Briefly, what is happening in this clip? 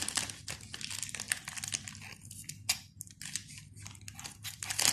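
Plastic courier mailer bag crinkling and rustling as it is handled and cut open with scissors. The crinkling comes in irregular bursts.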